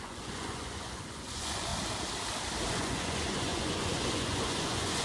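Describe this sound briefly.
Small ocean waves breaking and washing up the beach.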